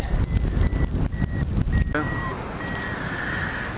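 Airflow rushing and buffeting over the wing-mounted microphone of a hang glider in flight, gustier in the first two seconds and then steadier. Through it runs a high, repeated beeping, the kind a hang-gliding variometer gives when it signals lift.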